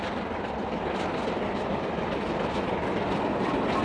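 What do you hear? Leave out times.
Steam-hauled trains at speed. First comes a steam locomotive's chuffing exhaust.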